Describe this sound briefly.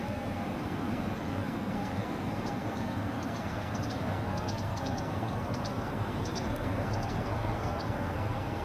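Boeing 737 jet engines running steadily as the airliner rolls out along the runway after touchdown, a low rumble with a steady whine.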